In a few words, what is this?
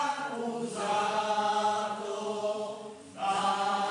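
chant, hammer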